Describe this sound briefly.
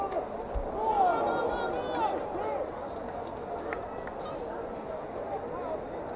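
Ballpark sound of indistinct spectators' and players' voices.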